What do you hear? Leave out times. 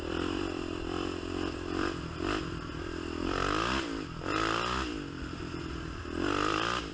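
Polaris Sportsman XP 1000 ATV's twin-cylinder engine running under way, the throttle opened and eased repeatedly so the revs rise and fall. Frequent knocks and rattles come through, mostly in the later part.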